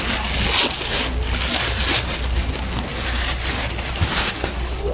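A thin plastic bag crinkling and rustling in irregular bursts as it is handled.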